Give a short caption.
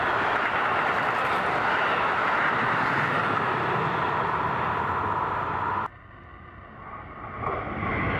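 A freight train of container and trailer wagons rolling past close by, with steady wheel and rail noise. After an abrupt cut, an ICE high-speed electric train passes.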